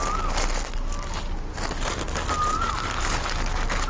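Plastic courier mailer crinkling and rustling as it is cut with scissors and pulled open, with a sharp click about a second in. A short whistled call, rising then falling, sounds three times in the background.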